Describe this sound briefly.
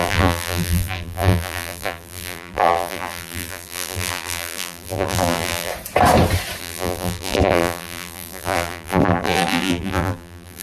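Hands mixing seasoned ground deer meat in a bowl.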